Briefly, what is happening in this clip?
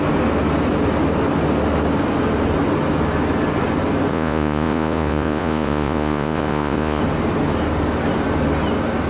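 Irish Rail 8100 class DART electric train pulling away, a steady low rumble and hiss that slowly fades as the train draws off.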